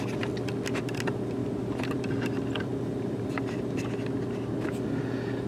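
Stainless steel stovetop percolator perking: irregular small pops and gurgles as boiling water is pushed up the stem into the glass top. A steady low hum runs underneath.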